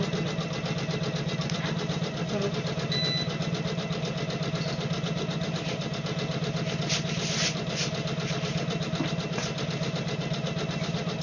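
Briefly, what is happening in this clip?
Computerized embroidery machine running steadily, its needle stitching rapidly through the fabric in the hoop with a fast, even hum.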